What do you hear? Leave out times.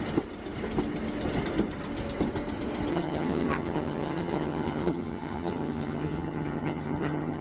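Passenger multiple-unit trains moving slowly through a station, their wheels clacking over rail joints and points, with a steady drone of motors underneath. One of the trains is a Merseyrail Class 508 electric unit.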